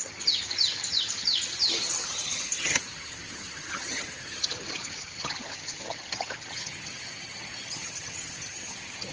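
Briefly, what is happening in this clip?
Steady high-pitched insect chorus over the wash of a fast-flowing, muddy river. A few sharp knocks and footsteps on wet, muddy ground come through it.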